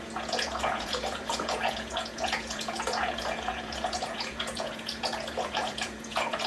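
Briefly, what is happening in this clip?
Thin stream from a bathroom faucet running into a porcelain sink, splashing unevenly as a cat paws at the stream, with a steady low hum underneath.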